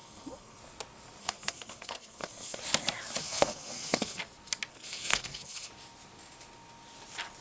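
A sheet of printer paper rustling and crinkling in irregular bursts, loudest in the middle, as a cat pushes its head against the printed page in a printer's output tray.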